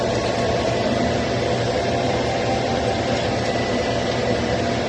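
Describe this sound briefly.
Range hood exhaust fan running over the stove: a constant hum over an even rush of air.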